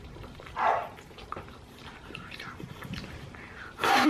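A dog barking once from downstairs, about a second in, with faint sounds of a chicken wing being eaten.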